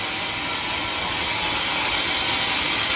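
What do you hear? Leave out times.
Vertical band sawmill blade cutting lengthwise through an old coconut-palm (glugu) beam, a steady rasping whine.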